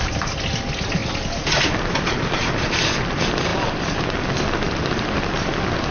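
Oil sizzling and crackling steadily as food deep-fries in a fryer, with a sharp clack about one and a half seconds in.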